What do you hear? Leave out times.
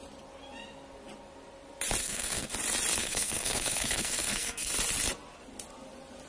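Stick (arc) welding on steel.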